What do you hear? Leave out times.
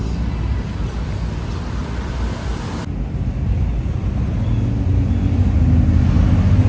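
Street traffic noise: cars driving past on the road.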